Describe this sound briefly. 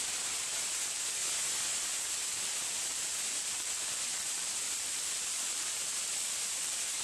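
Steady, loud rushing hiss of airflow over a camera mounted under an aircraft wing in flight: wind noise on the microphone, even and unbroken, with no engine tone heard through it.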